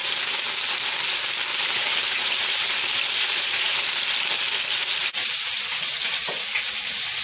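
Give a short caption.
Pork chunks frying in hot oil in a nonstick frying pan: a steady, dense sizzle.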